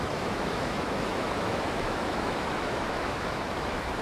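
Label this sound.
ocean surf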